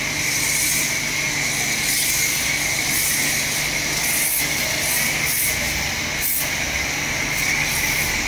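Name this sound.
pressure washer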